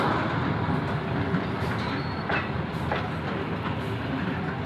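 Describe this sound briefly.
SVI track-inspection locomotive running past close by.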